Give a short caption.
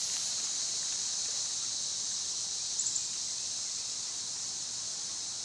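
Rain Jet 415C brass pop-up spray sprinkler hissing steadily as its wobbling stem throws water out, with a few faint ticks.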